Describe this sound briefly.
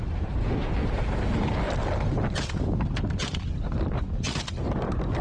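Wind buffeting the microphone over the steady rumble of an off-road vehicle driving across a rough paddock.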